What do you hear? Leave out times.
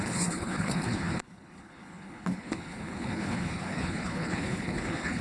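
Steady cabin noise inside a Boeing 767-300ER on the ground at taxi, a low hum from its General Electric CF6-80C2B6 engines and the cabin air.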